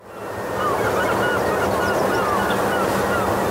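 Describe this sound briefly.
Birds calling outdoors: short, repeated, curving calls over a steady background hiss.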